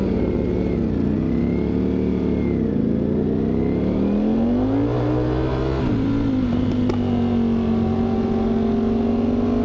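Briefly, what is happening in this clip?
Ducati Panigale V4 engine heard from the rider's seat as the bike pulls away.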